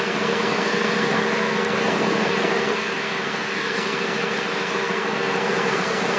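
Ship and boat engines droning steadily, with two low hum tones under a constant rush of water and wind, as a pilot launch runs at speed past a container ship.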